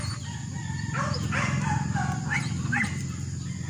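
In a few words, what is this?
rooster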